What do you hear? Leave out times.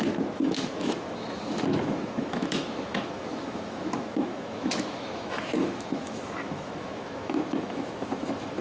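Scattered light clicks and taps of a screwdriver and small parts handled against a generator's plastic control panel, irregular.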